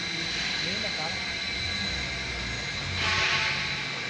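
Hot-foil slitter-rewinder running, a steady mechanical drone with a faint high whine. A louder rushing hiss swells briefly about three seconds in.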